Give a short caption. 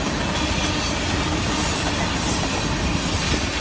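Freight train cars rolling past close by: a steady rumble of steel wheels on the rails with clickety-clack as the wheels pass over the rail joints.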